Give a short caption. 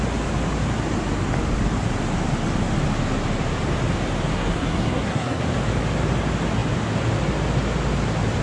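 Small clear mountain stream tumbling over little cascades: a steady rush of water.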